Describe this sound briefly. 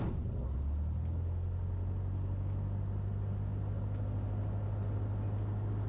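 Cessna 152's Lycoming O-235 four-cylinder aircraft engine being started from inside the cockpit.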